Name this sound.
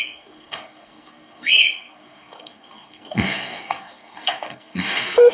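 puppy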